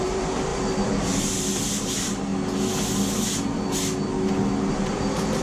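HVLP spray gun hissing in three bursts as its trigger is pulled, laying a coat of bathtub refinishing coating; the last burst is short. A steady machine hum runs underneath.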